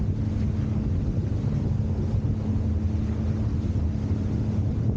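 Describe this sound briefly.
Jet ski engine running at a steady speed while under way, with wind buffeting the microphone and water rushing past.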